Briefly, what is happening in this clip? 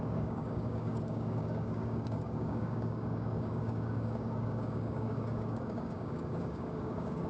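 Inside the cab of a Ford pickup with the 6.4 Power Stroke V8 turbodiesel, cruising at highway speed while towing a tractor on a trailer: a steady low engine drone over road and tyre noise.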